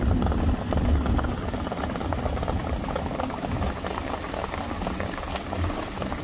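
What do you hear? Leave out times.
A vehicle's engine running and road and wind noise, heard from inside the starter car as it drives along the racetrack.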